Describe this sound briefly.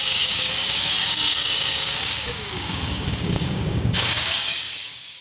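Power grinder on the steel exhaust pipe, throwing sparks.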